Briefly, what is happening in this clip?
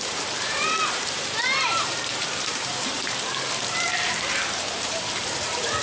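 Steady rain falling on bare ground, a dense even patter of drops.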